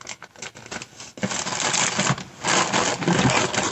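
Paper and packaging rustling and crinkling as hands go through the contents of a kit box: a few faint scattered clicks at first, then steady rustling from about one and a half seconds in.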